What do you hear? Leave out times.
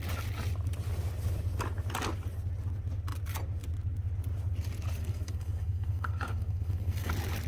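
Plastic bags and packaging rustling, crinkling and scraping as someone moves around among trash in a dumpster, with clothing brushing the phone's microphone and a few sharp clicks. A steady low hum runs underneath.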